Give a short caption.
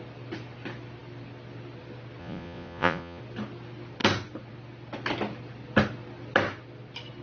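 Irregular sharp knocks and clatters of a cleaver and crab pieces on a plastic cutting board and metal tray as crabs are cut up, about twenty strikes in all, with a steady low hum underneath.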